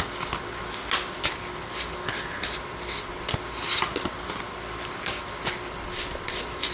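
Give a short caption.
A stack of paper word cards being shuffled and handled by hand.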